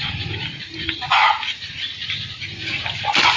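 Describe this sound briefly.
Dog barking.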